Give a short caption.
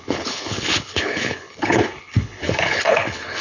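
Handling noise from a phone being moved about, with rustling and a series of irregular knocks and clicks.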